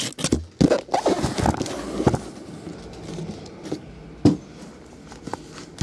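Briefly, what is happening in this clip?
A taped cardboard case of trading-card hobby boxes being opened and unpacked: the cardboard scrapes, the plastic wrap crinkles and rustles, and the shrink-wrapped boxes knock lightly as they are pulled out.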